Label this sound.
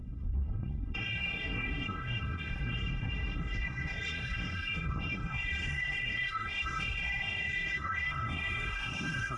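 siren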